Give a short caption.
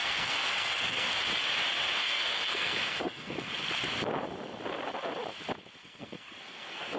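Small waves breaking on a sandy beach, with wind on the microphone.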